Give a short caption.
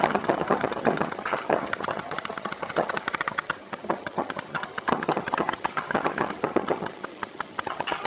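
Paintball markers firing.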